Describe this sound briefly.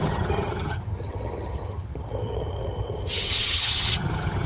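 Gravity-feed airbrush spraying paint: a few short spurts.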